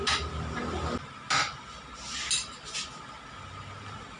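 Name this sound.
wrench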